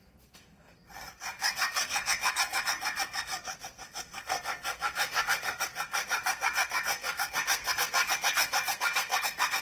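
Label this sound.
rasp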